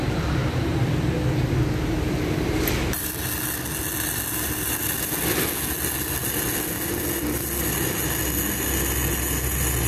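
Protech MIG-250i gasless flux-core MIG welder: about three seconds in, the arc strikes and a steady crackling hiss of welding at around 120 A on 2 mm steel carries on to the end, over a lower hum before the arc starts.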